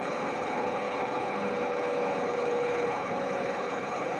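Heavy-duty welding positioner's table rotation drive running steadily: an inverter-driven electric motor and gear reducers turning the big table, a steady hum and whine with a few held tones.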